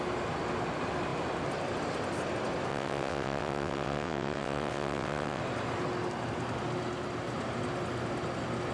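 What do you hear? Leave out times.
Loram rail grinder train running along the track: a loud, steady mechanical noise from its machinery and its wheels on the rail, with a steady low hum running through it.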